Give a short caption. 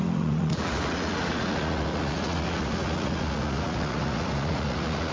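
Road traffic on a multi-lane highway: a steady rush of passing cars and trucks.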